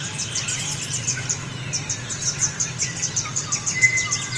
Wollombi NSW, Australia - Wollombi Morning Birds
16 November, 05:30